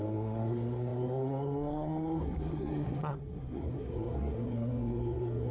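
Yamaha R6's inline-four engine pulling in gear, its pitch climbing over the first two seconds or so. After a short break about three seconds in, it runs on at a steady pitch.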